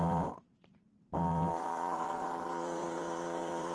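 A 12 V, 100 W diaphragm water pump driven by a 775 DC motor, running dry with a steady buzzing hum. It cuts out abruptly about half a second in and starts again just under a second later, then runs on a little quieter.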